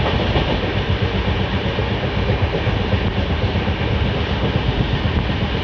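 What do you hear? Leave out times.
Express passenger train coach running at speed, heard from the vestibule by the door: a steady loud rumble and rattle of the wheels on the track.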